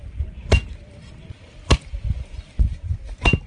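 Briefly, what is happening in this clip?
A heavy iron cleaver chopping chicken pieces on a wooden block.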